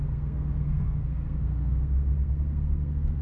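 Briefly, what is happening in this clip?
Off-road vehicle's engine running with a steady low drone and a thin constant whine above it.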